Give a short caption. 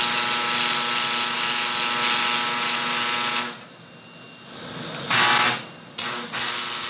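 Stick (SMAW) welding arc crackling and hissing as a fabricated steel center is welded into a harvester wheel rim.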